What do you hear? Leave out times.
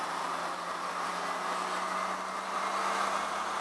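Series 7000 tram running on its rails, heard from inside the rear cab: a steady rolling rumble with a low motor hum.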